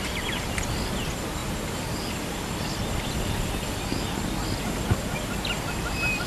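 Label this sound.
ground hornbill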